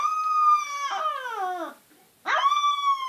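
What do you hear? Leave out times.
18-day-old Goldador puppies crying.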